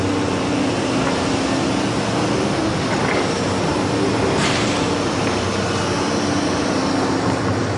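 Large demolition excavator's diesel engine and hydraulics running steadily as the sorting grab swings over rubble, with a sharp knock about halfway through.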